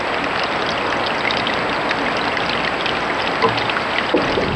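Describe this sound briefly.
Creek water running steadily, picked up by a trail camera's microphone.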